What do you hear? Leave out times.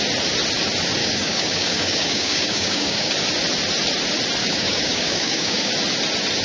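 Heavy rain pouring down steadily in a sudden storm, a dense, even hiss of falling water.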